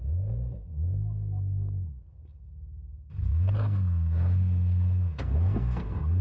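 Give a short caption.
Jeep Wrangler engines working up a rocky, muddy trail, revving up and easing off over and over.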